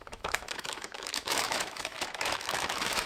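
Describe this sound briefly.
A clear plastic filament storage bag crinkling and rustling as a filament spool is handled in it.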